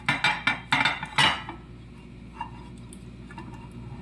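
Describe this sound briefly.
Glass baking dish clinking and knocking against a granite countertop, about eight sharp knocks in quick succession while butter is rubbed over its inside by hand.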